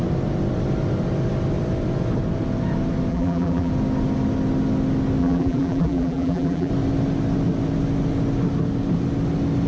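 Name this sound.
car engine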